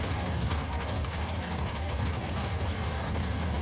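Two muscle-car drag racers' engines idling loudly and steadily at the starting line as the cars creep forward to stage.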